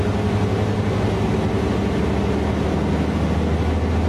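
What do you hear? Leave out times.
Diesel engine of a 1989 Mercedes-Benz O407 bus heard from inside the passenger cabin, with road noise, as the bus drives.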